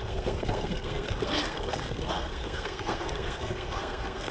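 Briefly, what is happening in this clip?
Wind buffeting an action camera's microphone while riding a gravel bike, with steady tyre rumble.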